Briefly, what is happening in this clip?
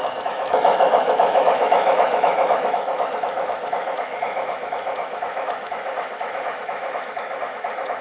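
Garden-scale model HSB steam locomotive train running on its track, a steady rattling of wheels and running gear.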